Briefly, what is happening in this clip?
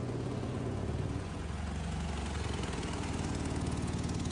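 Engine converted into an air compressor, running at idle.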